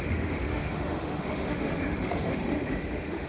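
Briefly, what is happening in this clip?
Freight cars of a long mixed train rolling steadily past: a continuous rumble of steel wheels on rail with rhythmic clacking over the rail joints, and a faint wheel squeal that comes and goes.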